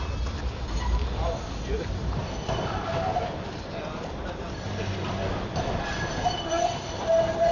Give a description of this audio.
sounds of passing trams, people going in all directions and a few words protesting against price increase of public transportation tickets